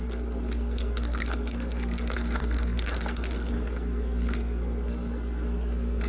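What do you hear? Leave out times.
Foil trading card pack crinkling and crackling in irregular bursts as it is handled and torn open, over a steady low hum.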